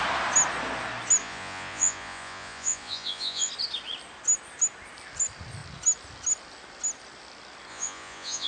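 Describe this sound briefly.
Eurasian hoopoe nestlings calling from a tree-hole nest.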